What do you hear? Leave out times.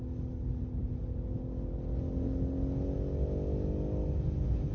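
A BMW M3 Competition's twin-turbo inline-six being driven hard on track. Its pitch climbs and drops several times through acceleration, gear changes and braking.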